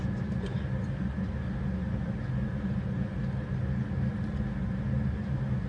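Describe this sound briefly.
Steady low mechanical hum.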